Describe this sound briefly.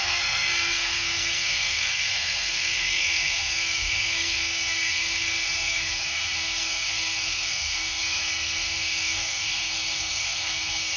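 Handheld rotary tool running steadily at high speed with a felt polishing wheel, buffing a die-cast toy car's axle held against it with polishing compound: a continuous high whine.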